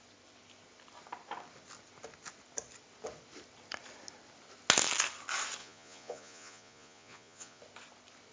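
A banana being peeled and broken into pieces by hand over a plastic blender jar: soft tearing of the peel and small knocks and plops as pieces drop into the jar, with a louder noise about five seconds in.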